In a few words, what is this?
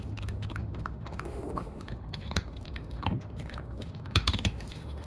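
dog chewing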